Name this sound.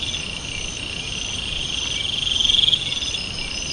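animal call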